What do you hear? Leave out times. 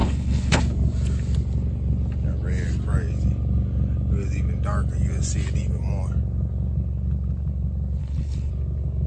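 A car engine idling steadily, with a few sharp knocks.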